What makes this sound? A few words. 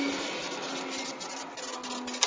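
spray can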